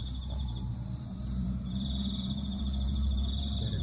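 An insect trilling at a steady high pitch, breaking off for about a second near the start and then resuming, over a continuous low rumble.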